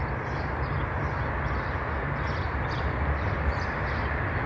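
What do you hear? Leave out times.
A cat chewing wet food: many faint, quick clicks over a steady low outdoor rumble.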